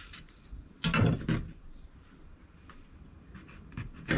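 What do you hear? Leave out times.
Kitchen knife knocking on a wooden cutting board while slicing perilla leaves and mushrooms: a few separate sharp knocks.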